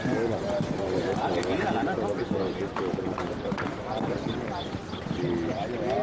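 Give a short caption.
Background voices talking, with scattered sharp knocks and thuds from a show-jumping horse's hooves as it lands and canters on a sand arena.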